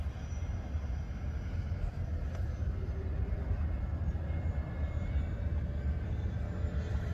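Twin electric motors and propellers of an FMS F7F Tigercat RC model plane droning faintly in flight, over a steady low rumble. The sound drops out for an instant just after the start.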